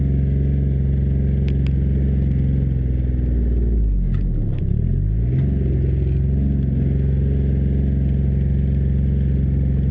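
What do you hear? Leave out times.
John Deere Gator 855D's three-cylinder diesel engine running as the utility vehicle drives off-road, heard from beside the front-left wheel, with tyres crunching over dirt and gravel.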